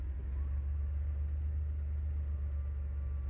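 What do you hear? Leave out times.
Yamaha RMAX 1000 side-by-side's parallel-twin engine heard from inside the cab, pulling on light throttle over a dirt trail.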